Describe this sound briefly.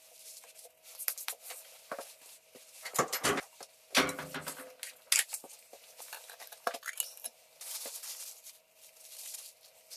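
Paper towel and cloth rustling and rubbing as a draw knife is wiped down and finish is rubbed onto its wooden handle, with scattered small clicks and a few louder knocks as the metal tool is handled. A faint steady hum sits underneath.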